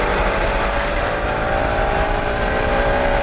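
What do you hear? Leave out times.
Bajaj Pulsar RS200 motorcycle's 200 cc engine under way.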